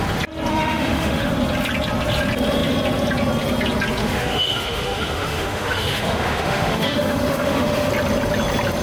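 Hot oil sizzling and crackling steadily in a wide frying pan as batter fritters deep-fry, with a brief break about half a second in.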